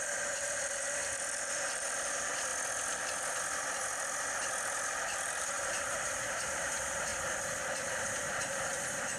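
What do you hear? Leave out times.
Preet tractor engine running with a tractor-drawn Preet small square baler working straw, a steady mechanical din with faint scattered knocks. It sounds thin and tinny, with no bass, as played back through a small loudspeaker.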